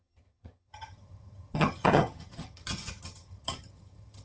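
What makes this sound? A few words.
welding and scribing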